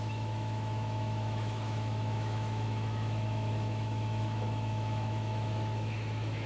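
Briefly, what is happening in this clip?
Large CNC wood router running: a steady, loud machine hum with constant higher whining tones from its spindle and dust extraction.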